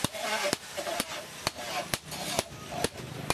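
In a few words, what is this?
hammer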